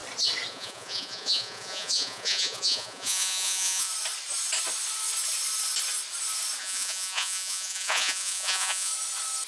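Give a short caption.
Pencil scratching along a bent thin metal strip as it draws a curve on a wooden board.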